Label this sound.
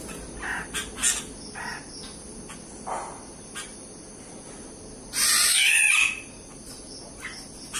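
rooster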